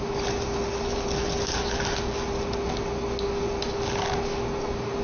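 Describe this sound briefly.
Kale and salad greens rustling and crackling as they are pressed by hand into a blender cup, in a few short bursts over a steady hum.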